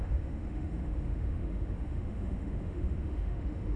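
Steady low rumble of an Airbus A320-200's jet engine and airflow, heard from inside the passenger cabin beside the wing.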